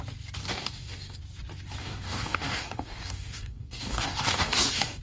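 Brown kraft-paper mailer envelope being torn open by hand: soft paper rustling and tearing, louder near the end.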